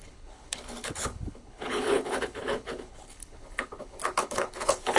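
Steel plate sliding and scraping against a steel angle bracket as gloved hands position it on a metal bench, with light metal knocks and a sharp click near the end.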